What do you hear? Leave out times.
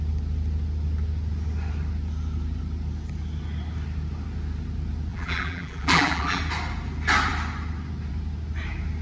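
Steady low rumble of a vehicle on the move.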